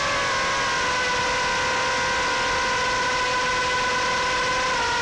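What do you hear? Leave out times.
Brushless motors and propellers of a 3-inch FPV quadcopter (1105 5500kV motors) whining, heard from onboard over a loud rush of prop wash.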